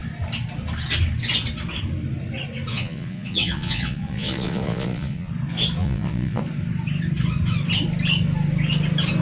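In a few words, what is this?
budgerigar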